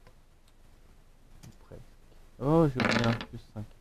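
A few faint clicks, then about two and a half seconds in a man's brief wordless vocal sound: a voiced 'hmm' that rises and falls in pitch, running straight into a short breathy, noisy burst.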